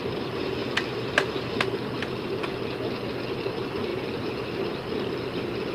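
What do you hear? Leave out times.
Hands clapping.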